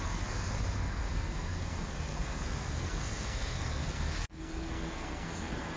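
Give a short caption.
City traffic on a wet street: cars passing in a steady roar.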